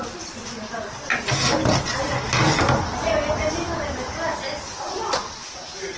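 Hand tools and fine silver wire being handled on a wooden workbench: a few light clicks and knocks, the sharpest about two and a half seconds in.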